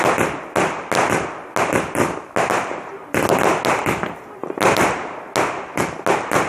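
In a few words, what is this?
fireworks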